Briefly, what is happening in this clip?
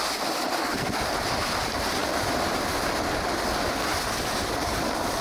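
Wind rushing over the microphone of a skier's camera during a fast downhill run, mixed with skis hissing and scraping on groomed snow.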